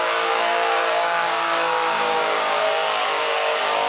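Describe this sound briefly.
Garden tractor engine running hard at full throttle as it drags a weighted stoneboat pulling sled, its pitch slowly falling as it labours under the load.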